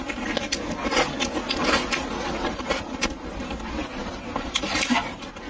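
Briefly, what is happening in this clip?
Close-miked chewing of braised pork rib, with irregular wet mouth clicks and smacks.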